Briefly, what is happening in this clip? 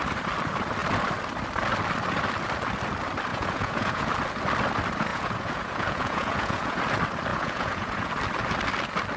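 Express passenger train coach running at high speed, heard at an open door or window: a steady rush of wind and wheels rolling on the rails, with a few sharper clacks along the way.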